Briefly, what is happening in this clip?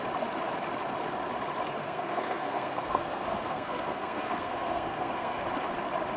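Shallow river running steadily over rocks.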